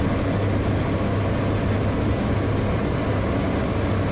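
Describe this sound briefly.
Steady cockpit noise of a HondaJet on approach: the constant low hum of its GE Honda HF120 turbofan engines mixed with the rush of airflow over the cockpit.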